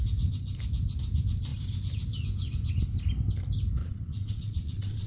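Songbird calling in quick runs of short falling high notes, twice in the middle, over a fast, even, high-pitched pulsing and a steady low rumble.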